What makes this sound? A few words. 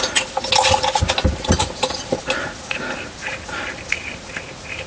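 cutting tool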